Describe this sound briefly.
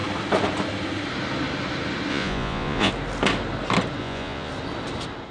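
Steady background hum and hiss at a fuel pump.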